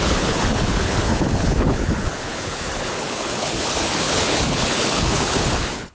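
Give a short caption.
Steady rush of water spilling over a small weir into a creek, with wind gusting on the microphone.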